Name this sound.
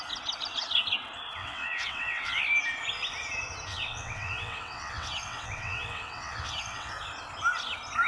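birds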